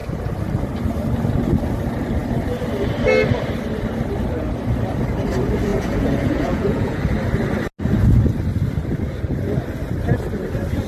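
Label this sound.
car horn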